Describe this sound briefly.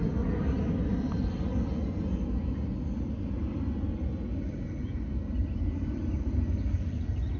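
A golf driver striking a ball off a tee.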